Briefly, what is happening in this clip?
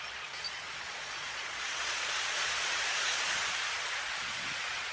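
Gentle ocean waves lapping on a sandy beach, a soft hiss that swells and ebbs.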